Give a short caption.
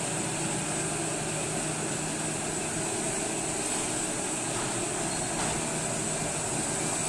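Steady machinery din of steam-cooking equipment in a seafood-processing room: an unbroken hiss with a faint constant high whine and a low hum, with a couple of faint knocks.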